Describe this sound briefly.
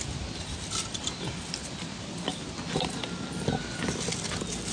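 Lumps of charcoal clinking and knocking together as they are arranged by hand in a coal pot to lay a fire, in scattered light clicks.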